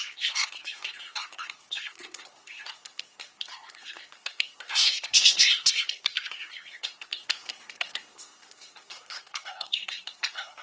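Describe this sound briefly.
Budgerigar chattering and warbling, a dense run of rapid chirps, clicks and squawks, the courtship warble of a budgie flirting with its mate.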